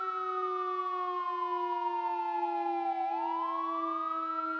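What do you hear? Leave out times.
Fire truck siren wailing.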